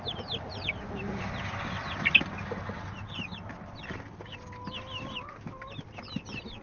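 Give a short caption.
A brood of Jersey Giant chicks peeping constantly, many short high cheeps that fall in pitch, with some lower calls among them.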